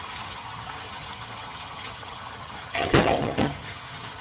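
Beaten egg frying in a little ghee in a frying pan, giving a steady fine sizzle and crackle. A brief louder clatter comes about three seconds in.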